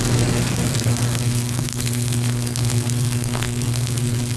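Vinyl LP surface noise in the silent groove between tracks: a steady hiss over a low hum, with a sharp click about two seconds in and a fainter one about a second and a half later.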